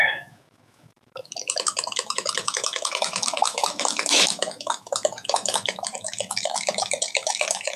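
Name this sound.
clicking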